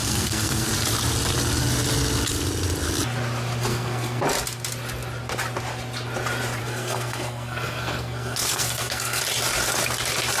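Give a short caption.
Aluminum foil crinkling and rustling as a crumpled foil packet of fire-roasted potatoes is handled and pulled open.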